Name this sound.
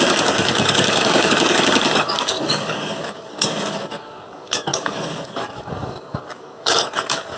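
sewing machine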